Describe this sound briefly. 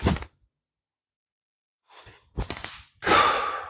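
Bare movement sounds of a kung fu form: feet stomping and landing on a wooden floor and hands slapping, with the loose cloth of a long robe snapping and swishing between the strikes. The thuds come in irregular clusters, with silent pauses between them.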